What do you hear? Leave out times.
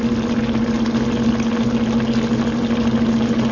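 Corned beef and cabbage simmering in broth in a skillet: steady bubbling with faint crackles, over a constant low hum.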